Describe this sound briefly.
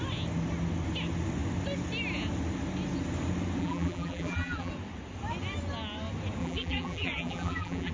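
Monster truck engines running steadily and loudly in an arena, with high-pitched voices from the crowd calling out over them.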